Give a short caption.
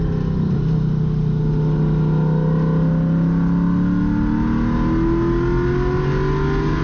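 V8 engine of a V8-swapped Porsche 968 race car, heard from inside the cockpit, revving hard on track.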